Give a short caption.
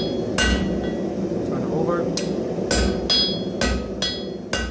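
Hand hammer striking a red-hot steel bar on an anvil, about a dozen ringing blows, many in quick pairs, over a steady low rush.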